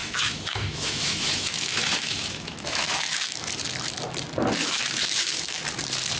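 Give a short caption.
Clear plastic wrapping film crackling and rustling in irregular bursts as it is pressed around a rack of raw beef ribs.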